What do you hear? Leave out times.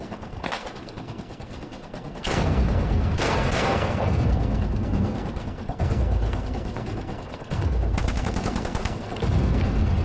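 Gunfight.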